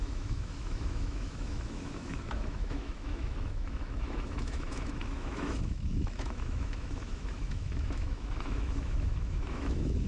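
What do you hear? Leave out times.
2021 Santa Cruz 5010 mountain bike ridden along dirt singletrack: knobby tyres rolling over the trail, with frequent knocks and rattles from the bike over bumps. A steady low rumble of wind on the microphone runs under it.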